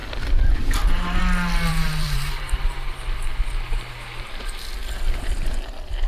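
A long overhead cast with a heavy sturgeon rod: a swish about a second in, then the conventional reel's spool whirring as the line pays out, its pitch falling as the spool slows over about three and a half seconds. A steady low wind rumble on the microphone runs underneath.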